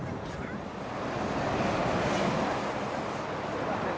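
Sea waves washing on the shore with wind buffeting the microphone: an even rushing noise that swells about halfway through.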